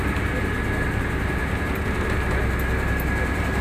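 Boat engine running steadily: a low, even rumble with a faint steady high whine over it.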